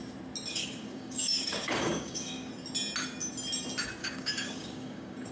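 Repeated small clinks and rings of glass or china being handled, irregular and overlapping, with one louder clatter about one and a half seconds in. A steady low hum runs underneath.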